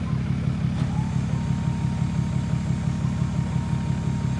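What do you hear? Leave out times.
A vehicle engine running steadily with an even low pulse.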